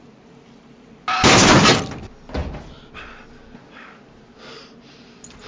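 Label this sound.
breaking glass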